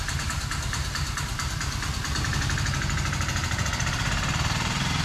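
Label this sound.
truck engine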